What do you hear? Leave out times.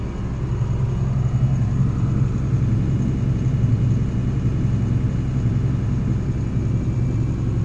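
Farm tractor engine running steadily, heard from inside the cab.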